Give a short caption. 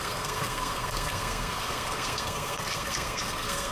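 Kitchen tap running steadily into a stainless-steel sink.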